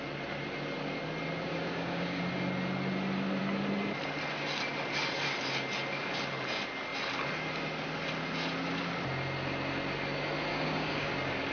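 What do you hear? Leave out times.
Truck's diesel engine running while driving, a steady drone that shifts pitch a few times.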